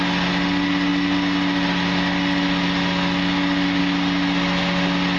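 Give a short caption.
Rear-load garbage truck (1997 Crane Carrier LET with a Wayne Royal GT body) running its hydraulics for the cart tipper, with the engine held at a raised, steady speed: an even, unchanging drone and hum.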